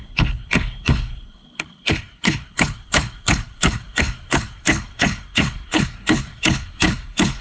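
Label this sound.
hatchet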